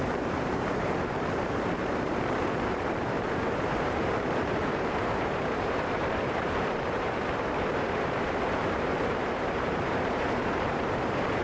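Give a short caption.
Steady rushing noise of wind buffeting the microphone mixed with the drone's propellers, recorded by the camera on a multirotor drone in flight.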